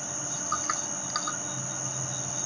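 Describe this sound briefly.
Night chorus of crickets and other insects.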